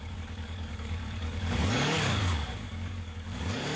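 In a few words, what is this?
motorcycle engine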